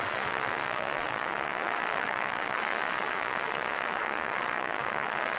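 Large hall audience applauding: a dense, steady round of clapping at the close of a rousing line in a political speech.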